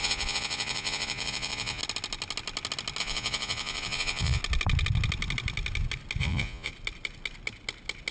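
Paintball marker firing a rapid stream of shots, about a dozen a second, thinning to a few shots a second and fading near the end. A dull thump about halfway through.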